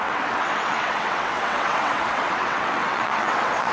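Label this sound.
crane flock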